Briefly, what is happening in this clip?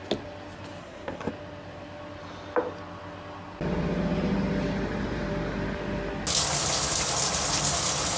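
A string of household sounds: a few faint clicks.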